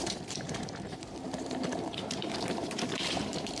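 Electric skateboard wheels rolling over stamped concrete paving: a steady rough rolling noise with irregular clicks and rattles as the wheels cross the joints in the stones.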